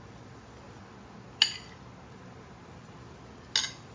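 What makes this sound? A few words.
spoon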